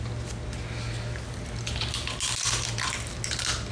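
Crisp wonton-wrapper sausage cups crunching and crackling as they are bitten into, a cluster of sharp crackles in the second half, over a faint steady hum.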